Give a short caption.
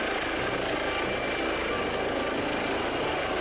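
Air ambulance helicopter hovering low, a steady rush of rotor and turbine noise with a thin, high, steady whine on top.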